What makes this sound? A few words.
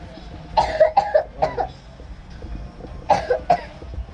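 cough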